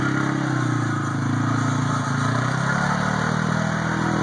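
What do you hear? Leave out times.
ATV engine revving as the quad pulls away and rides through the snow.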